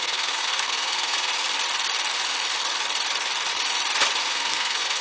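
Old-film noise effect: a steady hiss with a few scattered clicks.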